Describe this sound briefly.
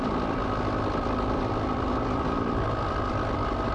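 1989 Honda CR250 two-stroke single, big-bored to 310cc, running under riding.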